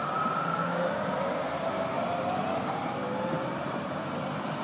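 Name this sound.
motorcycle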